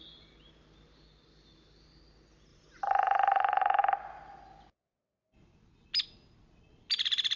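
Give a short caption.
Recorded hairy woodpecker calls.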